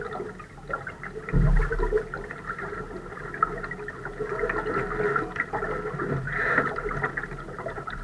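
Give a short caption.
Water lapping and gurgling against the hull of a Laser sailing dinghy moving slowly in light air, a steady patter of small splashes.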